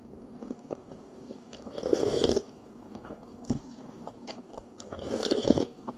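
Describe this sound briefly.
Close-up mouth sounds of a person chewing sugure gukbap, chewy cow-skin lining in rice soup: many small wet clicks.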